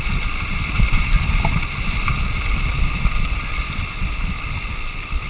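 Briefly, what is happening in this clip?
Wind rumbling on the microphone and mountain-bike tyres rolling over a rocky dirt road, with the crackle of gravel under the wheels.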